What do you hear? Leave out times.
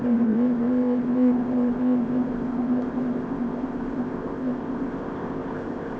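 Rotax 503 two-cylinder two-stroke engine of an ultralight trike running at low power on the ground, heard as a loud steady drone.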